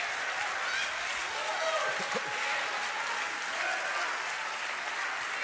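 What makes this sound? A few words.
congregation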